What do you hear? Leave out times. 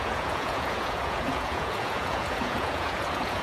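Shallow mountain river flowing over rocks and gravel.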